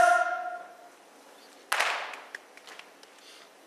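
A long, steady held note from a voice, fading out within the first second. Then quiet, broken by one sharp crack that rings away in the hall about two seconds in, and a few faint clicks.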